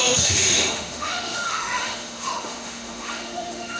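Speech: a loud voice for about the first second, then quieter voices.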